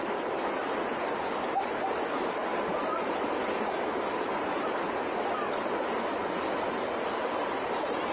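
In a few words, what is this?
stream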